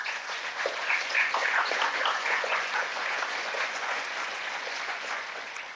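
Audience applauding, many hands clapping at once; the applause is strongest in the first couple of seconds and slowly tapers off.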